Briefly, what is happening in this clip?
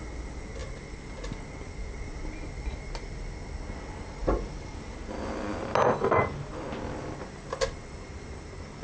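Kitchen clatter of a saucepan and utensils.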